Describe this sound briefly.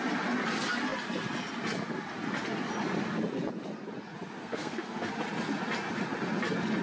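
LHB passenger coaches rolling past on the track: a steady rumble with wheels clicking over the rail joints throughout.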